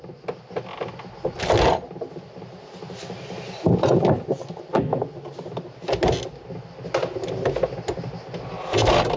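Refrigerator being rummaged through: bottles and containers knocking and clinking as they are handled on the shelves and in the door, with a string of small clicks and several sharper knocks, the loudest one near the end.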